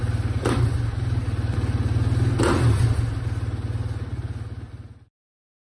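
KTM 450 SX-F single-cylinder four-stroke engine running at low revs through an FMF Q4 Hex muffler, with two sharp cracks about two seconds apart. It then fades away and stops, leaving silence.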